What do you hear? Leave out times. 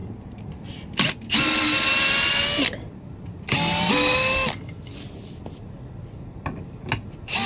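Cordless drill-driver driving wood screws into pine.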